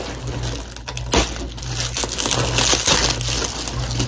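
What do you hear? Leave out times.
Plastic packaging on a disc case being crinkled and torn open.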